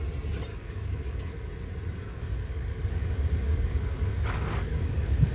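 Handheld blowtorch flame burning with a steady low rush, while metal tools click a few times and give a short scrape about four seconds in as a wrench goes onto a heated rear hub bolt.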